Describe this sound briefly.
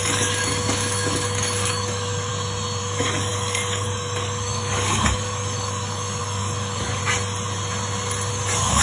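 Numatic Henry vacuum cleaner running steadily, a constant motor hum with a held tone. Scattered knocks and clicks of the metal wand and hose being handled.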